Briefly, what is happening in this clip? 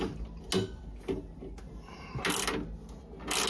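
Small Wera hand ratchet clicking as it tightens the burner-door nuts on a Vaillant boiler.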